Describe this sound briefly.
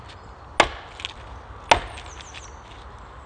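Hatchet chopping into a stick of wood on a stump chopping block, splitting it.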